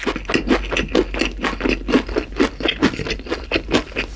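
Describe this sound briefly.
Close-miked chewing of breaded fried pork cutlet: rapid crisp crunches in bursts.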